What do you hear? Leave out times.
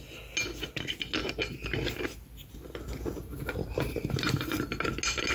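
Top-feed fuel rail and fuel injectors being pushed together by hand: irregular clicks, knocks and scrapes of metal and plastic parts, with a few sharper knocks along the way.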